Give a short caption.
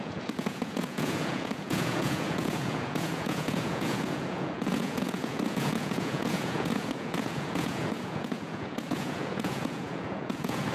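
Fireworks grand finale: aerial shells bursting in a rapid, continuous barrage.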